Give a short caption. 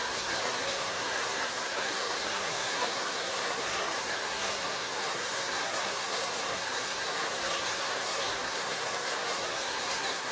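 Steady, even rushing noise with no distinct events, unchanging throughout.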